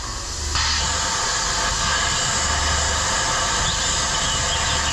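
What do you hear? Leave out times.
Handheld plasma cutter cutting a circle out of steel plate.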